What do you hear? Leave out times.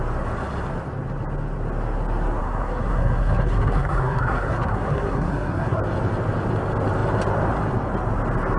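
Engine hum and road noise heard inside a moving vehicle's cab on a dashcam.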